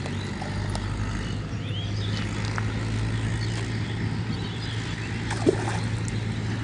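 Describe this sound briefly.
An engine runs steadily with a low, even hum and slowly gets louder.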